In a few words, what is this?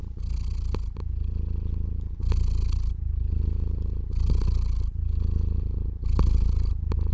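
cat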